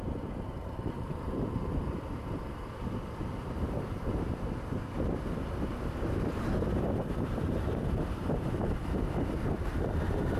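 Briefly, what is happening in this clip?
Wind rushing over the microphone of a Hero Hunk motorcycle being ridden at speed, mixed with the bike's engine and road noise.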